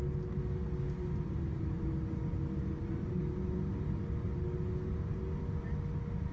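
Cabin noise of a Boeing 787-9 taxiing: a steady low rumble with a constant hum from its GE GEnx-1B engines and cabin air, heard from a window seat.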